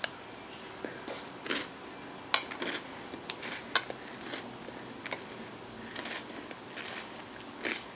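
Close-miked chewing of a mouthful of ice cream sundae with chocolate and cookie toppings, with soft crunches and wet mouth clicks at irregular intervals.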